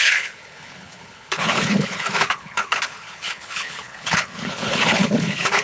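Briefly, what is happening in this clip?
Pumpkin pieces sizzling in a pan of hot oil with onion and spice pastes, stirred as they fry.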